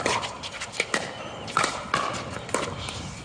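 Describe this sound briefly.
Pickleball rally.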